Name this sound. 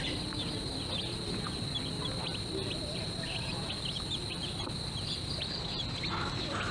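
hen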